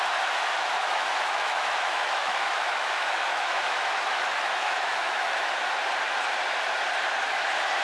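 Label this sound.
crowd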